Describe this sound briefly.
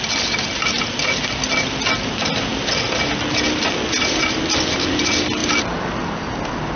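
Oil sizzling and crackling with many small pops in a hot cast-iron takoyaki pan, around chopped vegetable pieces frying in its wells.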